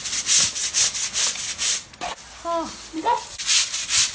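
Stiff-bristled deck brush scrubbing wet paving slabs in quick back-and-forth strokes, about four or five a second, with a short pause about halfway through.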